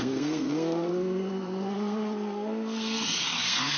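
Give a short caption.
Rally cars, among them Ford Fiesta R5s and a Subaru Impreza, passing one after another at full attack on a gravel stage. The engines rev up and drop back through repeated gear changes, and loose gravel sprays and hisses off the sliding tyres.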